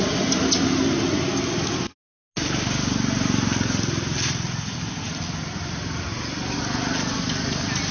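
Steady outdoor background rumble and hiss, cut off by a brief dropout to silence about two seconds in. Near the end come two short high squeaks from a baby macaque.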